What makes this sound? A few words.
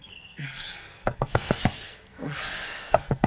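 door knock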